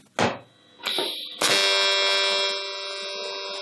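A click, then about one and a half seconds in an AC TIG arc from an HTP 221 welder strikes and buzzes steadily, dropping a little in level partway through.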